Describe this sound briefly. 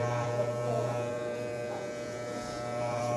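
Electric hair clippers running with a steady buzz as they cut through a man's hair.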